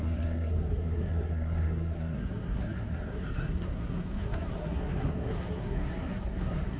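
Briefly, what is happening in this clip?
A steady low engine drone with a few faint humming tones over it, holding an even level throughout.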